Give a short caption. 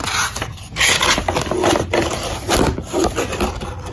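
Pages of a picture book being turned and smoothed by hand.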